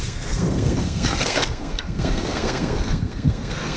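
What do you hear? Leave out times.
Wind buffeting the chest-mounted action camera's microphone while skiing downhill, with the hiss of skis sliding and carving through snow swelling and fading in repeated surges.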